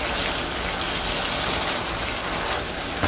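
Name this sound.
simmering food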